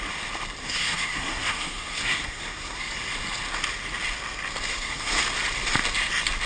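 A sled sliding downhill over snow: a steady hiss and scrape that swells and fades, with wind rushing past the microphone, growing louder near the end with a couple of short knocks from bumps.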